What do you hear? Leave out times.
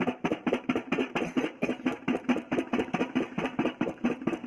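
Jamun (black plums) shaken hard in a steel bowl covered by a steel plate.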